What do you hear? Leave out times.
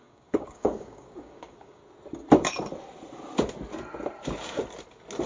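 Irregular knocks, clatter and rustling of tools, kit parts and boxes being moved about and set down on a hobby workbench.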